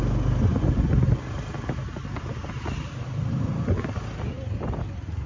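A motorized tricycle's motorcycle engine runs under way, a steady low hum heard from the sidecar, easing off about a second in. Short knocks and rattles from the ride come through over it.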